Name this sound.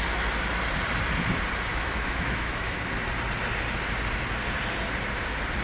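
tractor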